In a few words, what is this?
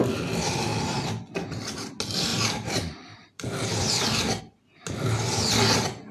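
whetstone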